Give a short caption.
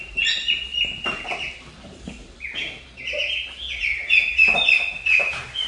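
A group of ducklings peeping: many short, high chirps throughout, often several overlapping.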